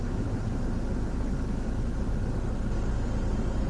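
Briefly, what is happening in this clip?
A car engine running steadily.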